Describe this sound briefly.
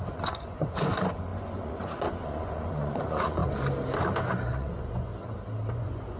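Clicks, knocks and rattles of a washing machine's plastic body cover panel being worked loose and pulled off by hand, some in quick runs, over a low background rumble.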